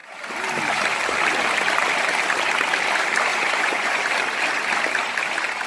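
Audience applauding, rising quickly at the start, holding steady, and thinning out near the end.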